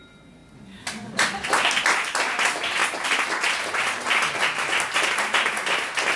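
A brief hush, then an audience breaks into applause about a second in, many hands clapping steadily.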